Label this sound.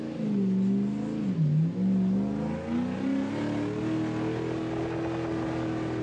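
buggy engine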